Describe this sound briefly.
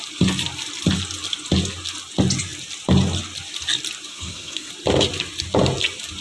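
Hands kneading soft, wet wheat-flour dough in a steel bowl.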